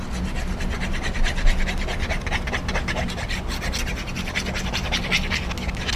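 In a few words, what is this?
paper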